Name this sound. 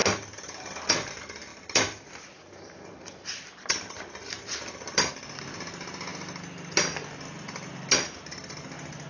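spinning top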